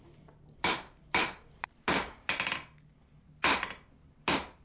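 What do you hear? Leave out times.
Hand hammer striking hot steel bar stock on an anvil, drawing out a taper.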